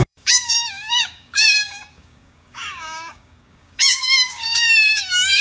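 French bulldog puppy howling: three short, high-pitched cries, then one long howl from about three and a half seconds in that slowly falls in pitch.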